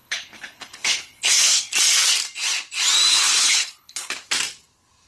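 Cordless impact gun running in three short bursts of about a second each. The last burst carries a steady motor whine that winds up at the start and winds down at the end. A few light metal clinks follow.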